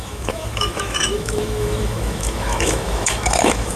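Close-miked eating sounds of a person spooning up and chewing an iced fruit dessert with jelly and avocado, with a cluster of sharp mouth clicks and smacks a little over three seconds in.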